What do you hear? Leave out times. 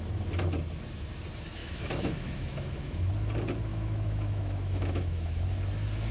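Suzuki Carry 1.0's engine heard from inside the cab while moving slowly in traffic, its pitch dipping and rising a few times.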